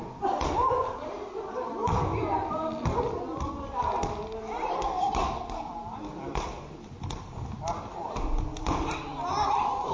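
Rubber playground balls bouncing and thudding on a hardwood gym floor, a dozen or so irregular impacts, with voices calling out throughout.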